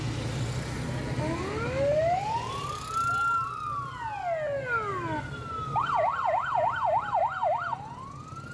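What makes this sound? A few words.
siren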